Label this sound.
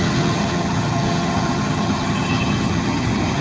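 vehicle engine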